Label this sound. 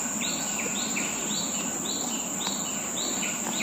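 insects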